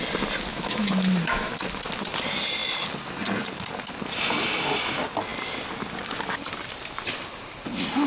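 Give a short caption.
A metal spatula scraping and knocking against a large metal wok as cooked fish is lifted out of the simmering broth onto a tray, with irregular sharp clinks and spells of hissing scrape.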